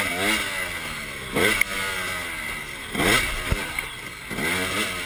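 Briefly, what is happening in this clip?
2009 KTM 250 EXC two-stroke dirt bike engine being ridden hard, its revs rising and falling over and over. Sharp knocks from the bike going over rough ground are heard here and there.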